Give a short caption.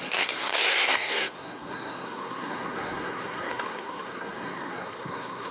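Cordless drill with a small bit drilling pilot holes through a plastic bonnet-vent rain guard, in two bursts.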